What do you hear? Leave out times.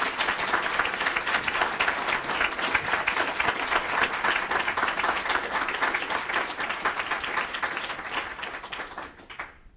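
An audience of a few dozen people applauding steadily, many hands clapping at once.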